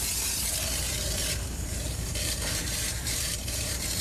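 Aerosol air freshener (apple cinnamon) sprayed from a can: a loud hiss in several long bursts with short breaks between them.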